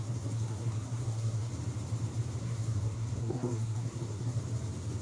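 Steady low mechanical hum of a household machine running, with a brief handling sound about three and a half seconds in.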